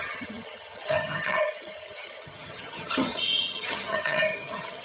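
Metal pressure cooker and kitchen utensils being handled: about five sharp clinks and knocks, each with a brief metallic ring, at uneven intervals.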